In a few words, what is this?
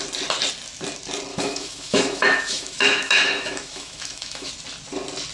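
spatula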